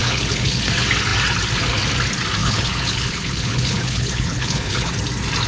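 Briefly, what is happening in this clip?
Water running steadily and splashing into a sink as sushi rice is rinsed in a pot with cold tap water, the milky starch water being drained off.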